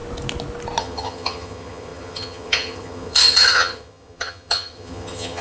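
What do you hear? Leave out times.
Metal spoon scraping and clinking against glass while sugar scrub is spooned from a glass measuring jug into a small glass jar: faint, scattered taps.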